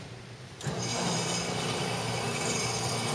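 Shooting-range electric target carrier running, drawing the paper target back up the lane with a steady mechanical whir and rattle that starts about half a second in. A single sharp knock comes right at the start.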